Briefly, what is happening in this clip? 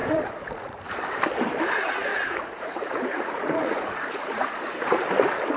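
Surface splashing of a topwater popper lure being worked across the sea, with water churning and spraying at the surface.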